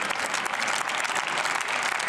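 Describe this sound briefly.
Applause from members of parliament in a large plenary chamber, breaking out all at once and keeping up at a steady level.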